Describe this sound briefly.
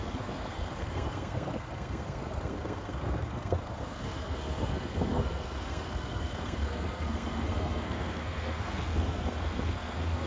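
Ride on a motorcycle taxi: the motorbike's engine running under a steady, loud rush of road and wind noise, with a strong low rumble and no breaks.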